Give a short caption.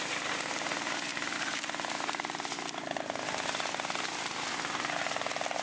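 Sugarcane harvester running steadily, its engine and cutting gear making a loud, fast, even rattling pulse.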